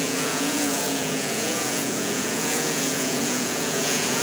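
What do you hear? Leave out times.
A pack of 410 winged sprint cars' V8 engines running around the dirt oval, with wavering pitch as the cars go through the turns.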